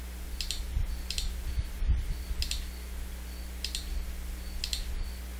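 Computer mouse button clicking a handful of times, the clicks mostly coming in quick pairs, faint over a low steady electrical hum.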